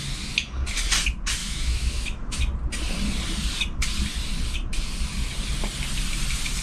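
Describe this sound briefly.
An aerosol can of WD-40 spraying in a string of hissing bursts with brief breaks between them, wetting rusty cast-iron machine slideways to loosen the rust.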